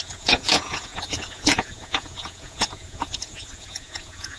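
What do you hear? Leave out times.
Scattered clicks, rattles and knocks of a steel sliding guide and its mounted angle grinder being handled on a workbench.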